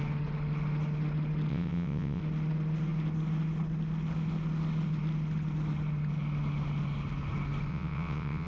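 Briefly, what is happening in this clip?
Sport motorcycle engine running at a steady cruise, with wind rushing over the bike-mounted microphone.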